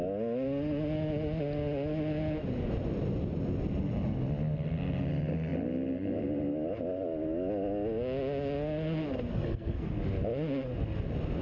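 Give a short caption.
Motocross bike engine revving hard under the rider, its pitch climbing and dropping again and again as it accelerates and backs off, heard from a helmet-mounted camera.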